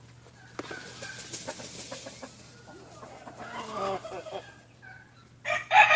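Silver Laced Wyandotte chickens clucking softly, then a rooster breaks into a loud crow near the end.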